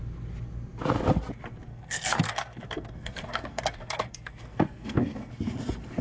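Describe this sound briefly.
Rummaging through a cluttered storage compartment: spray cans, boxes and a plastic storage bin knocking, clattering and scraping as things are pulled out and moved around.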